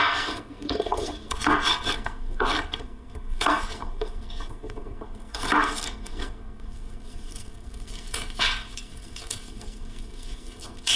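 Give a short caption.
Kitchen prep: irregular sharp clicks and knocks of garlic cloves, scissors and a knife being handled on a wooden cutting board, with scissors snipping rosemary sprigs.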